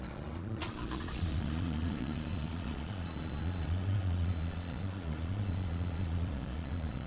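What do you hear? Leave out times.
A motor vehicle's engine running steadily.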